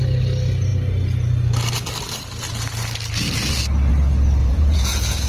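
An engine runs with a steady low drone that drops lower a little past halfway. Over it come two short hissing, rustling bursts, about one and a half seconds in and again near the end.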